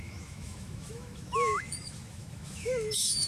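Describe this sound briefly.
Baby long-tailed macaque crying.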